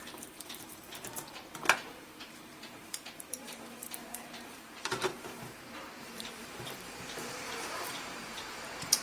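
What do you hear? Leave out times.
Scattered clicks, taps and knocks of a screwdriver and the plastic casing and ink-tank parts of an Epson L120 inkjet printer as it is screwed and snapped back together.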